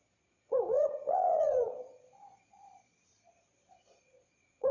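Spotted dove cooing: a call of a couple of short rising coos ending in a longer falling coo about half a second in, then the same call starting again near the end.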